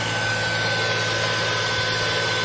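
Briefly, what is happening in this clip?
Neato Botvac D7 robot vacuum running.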